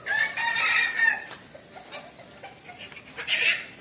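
A rooster crowing: one long call of just over a second, followed by a shorter burst near the end.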